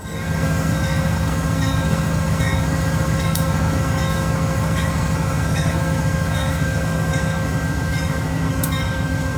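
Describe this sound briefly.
Shore Line East push-pull passenger train pulling out under diesel locomotive power.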